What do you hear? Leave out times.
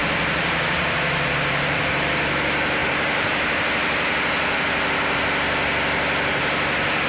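Fishing boat's inboard diesel engine running steadily, heard up close inside the engine room, with a steady high whine above the engine.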